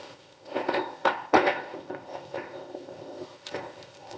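Moxon vise hardware being fitted by hand: washers going onto the steel vise screws, with a string of light metal clinks and knocks against the wooden jaws.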